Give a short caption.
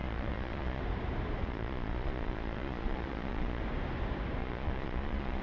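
Steady roar of rushing water from the mountain stream and waterfalls in the gorge below.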